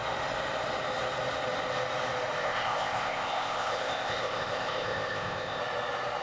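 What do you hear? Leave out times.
Electric commuter train running past on the Musashino Line, a steady rush of wheels on rail with a steady hum.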